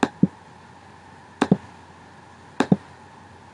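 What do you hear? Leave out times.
Three pairs of short, sharp computer mouse clicks, each pair quick.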